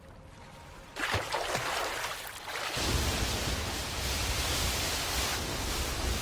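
Rushing water: splashing starts about a second in, then the steady roar of a waterfall takes over about three seconds in.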